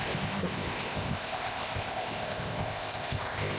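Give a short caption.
HO-scale model trains running on the layout.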